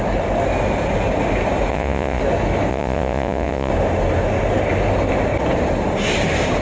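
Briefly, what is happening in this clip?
Matheran narrow-gauge toy train running, heard from aboard a coach: a steady rumble and clatter of wheels on the rails.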